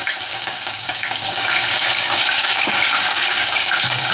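Small onions (shallots) and curry leaves frying in hot oil in a clay pot: a steady sizzle with scattered crackles and pops.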